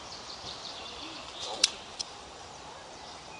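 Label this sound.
airsoft gun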